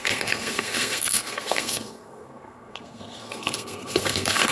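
Paper rustling and crinkling as a small paper envelope is opened and a banknote pulled out and unfolded, with a short quiet spell midway. Near the end comes a quick run of sharp clicks, coins clinking in the hand.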